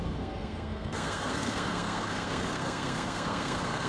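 A reciprocating saw (Sawzall) starts cutting about a second in and runs steadily with a harsh, even buzz.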